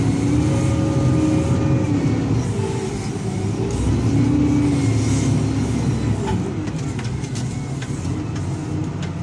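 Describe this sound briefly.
SDLG wheel loader's diesel engine running under load, heard from the operator's cab, its pitch rising and falling as the bucket is worked.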